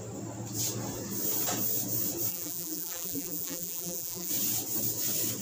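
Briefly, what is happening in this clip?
Cloth wiping marker writing off a whiteboard: a run of faint rubbing strokes.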